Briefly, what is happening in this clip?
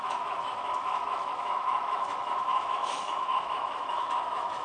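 A DCC model train running steadily around the layout track: a steady, unbroken running hum.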